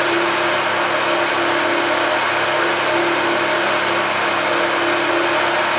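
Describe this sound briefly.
Benier Diosna SP 160 D two-speed spiral mixer running, its bowl and spiral hook turning, with a steady motor hum and one constant tone.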